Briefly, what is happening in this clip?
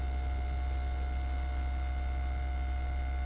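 A steady, unchanging hum with a faint hiss and a few constant tones over it.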